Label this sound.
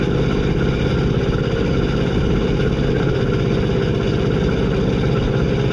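boat engine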